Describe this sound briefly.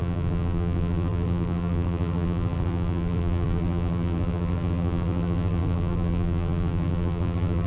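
Helicopter in flight: a steady drone of engine and rotor with a strong low hum, unchanging in pitch and level.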